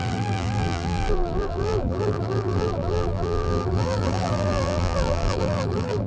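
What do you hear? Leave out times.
Electric motor and gearbox of an RC4WD Black Rock scale crawler whining under throttle as it crawls through rough ground, the pitch wavering constantly with throttle and load.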